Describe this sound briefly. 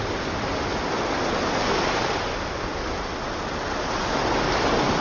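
Sea waves and wind.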